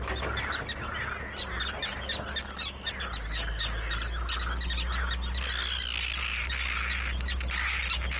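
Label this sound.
tern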